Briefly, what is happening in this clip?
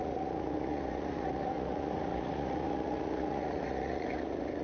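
Go-kart engine heard from the kart itself, running continuously, its pitch climbing and dropping again several times as the kart speeds up and slows around the track.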